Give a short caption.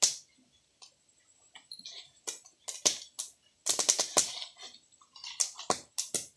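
Small open wood and dry-leaf fire crackling.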